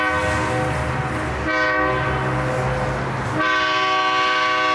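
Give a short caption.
Diesel locomotive's air horn blowing a long blast, a short blast and another long blast.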